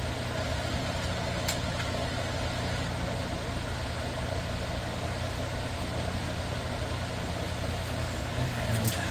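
Steady low background hum, with a few light clicks of small metal fishing-reel parts being handled: one about a second in and several near the end.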